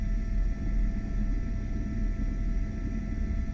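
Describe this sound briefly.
Airbus H125 helicopter in a hover heard from inside the cockpit: a steady low rotor and turbine drone with a few constant high whine tones over it.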